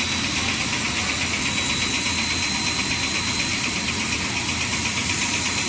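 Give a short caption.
Snack food extruder running in production: a steady mechanical noise with a thin, high whine and a fast, even pulsing throughout.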